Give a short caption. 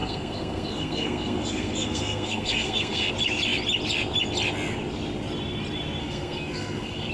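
Small birds chirping in bursts of rapid trills over the steady hum of a helicopter flying overhead, the hum slowly fading.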